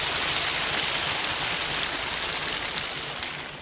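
Audience applause, an even patter of many hands that fades away toward the end.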